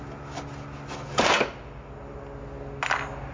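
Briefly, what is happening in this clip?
Plastic clicks and clattering knocks from a truck headlight housing and its bulb socket being handled and worked loose.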